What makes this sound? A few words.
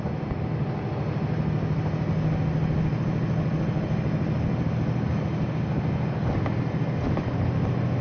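bus engine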